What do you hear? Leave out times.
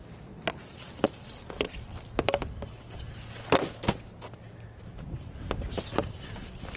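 Hockey stick and pucks on pavement.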